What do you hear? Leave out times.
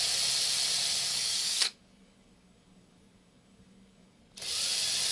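Electric drill with a 3/32-inch bit boring pilot holes into a fiberboard base.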